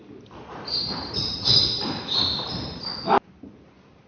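Table tennis rally: a quick series of about seven sharp clicks of the celluloid ball off bats and table, ringing in a large hall, starting about a second in and stopping abruptly after about two and a half seconds.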